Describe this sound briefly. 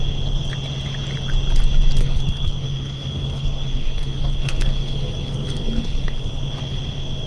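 A raccoon chewing and rummaging through food on a wooden deck.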